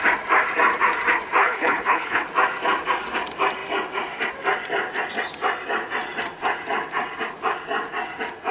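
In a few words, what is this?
model locomotive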